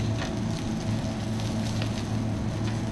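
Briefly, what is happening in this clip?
Food sizzling on a hot flat-top griddle over a steady low hum.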